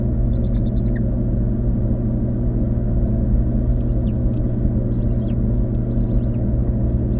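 Barn owls in a nest box giving short, high, scratchy twittering calls in about five brief bursts, with a pause of a few seconds after the first, over a steady low hum.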